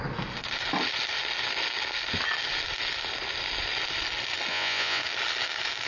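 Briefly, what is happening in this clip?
Stick (arc) welding: the electrode's arc crackles and sizzles steadily as a bead is run on the steel of the truck's rear frame.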